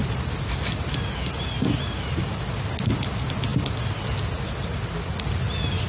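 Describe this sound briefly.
Small birds chirping faintly and repeatedly in the trees, with a few soft knocks as a golfer walks onto the tee and tees up his ball.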